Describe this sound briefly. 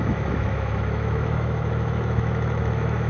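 Sonalika DI 745 III Sikander tractor's 50 hp diesel engine running steadily while it pulls a rotavator through wet paddy mud.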